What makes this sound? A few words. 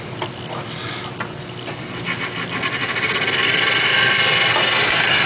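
model train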